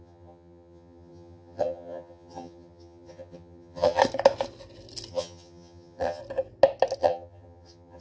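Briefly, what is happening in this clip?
A plastic jar being handled and taken off its lid, with scattered clicks and knocks.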